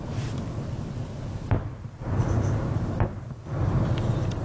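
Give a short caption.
Aerial firework shells bursting at a distance.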